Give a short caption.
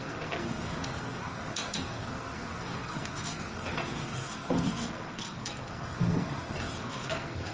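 Chayote being peeled by hand over a stainless steel sink: faint, scattered scrapes and light taps.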